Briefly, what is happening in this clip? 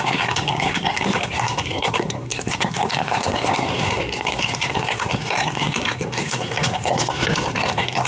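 Dog eating from a bowl: a steady run of quick wet chewing and licking clicks and smacks.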